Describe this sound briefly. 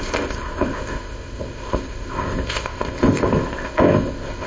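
Ram 2500's plastic front wheel-well liner being pried and pulled away from the fender, with scattered clicks and handling noises.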